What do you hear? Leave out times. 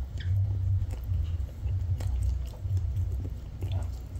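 A person chewing a mouthful of bread sandwich: a muffled, irregular low rumble of the jaw working, with a few faint clicks.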